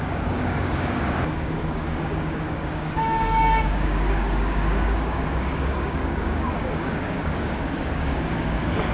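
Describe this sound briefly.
Street traffic with buses and cars passing, their diesel engines running.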